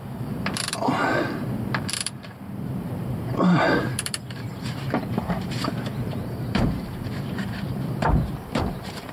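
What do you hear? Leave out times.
Ratchet and metal hand tools clicking and clinking at the truck's front differential.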